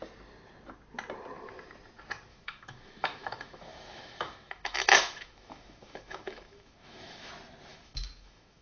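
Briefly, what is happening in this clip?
Metal clinks, clicks and rattles of a Honda Monkey 125's drive chain, master link and front sprocket cover being handled and fitted back by hand.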